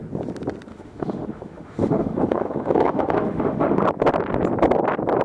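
Wind buffeting the microphone in gusts, a rough rumbling rush with crackle, growing louder about two seconds in.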